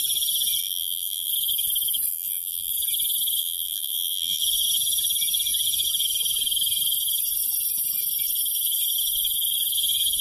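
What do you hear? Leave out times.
Night chorus of crickets and other insects trilling steadily at several high pitches.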